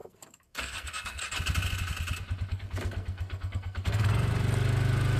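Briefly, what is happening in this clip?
Firewood rounds being dropped one at a time into the bed of a Polaris Ranger utility vehicle.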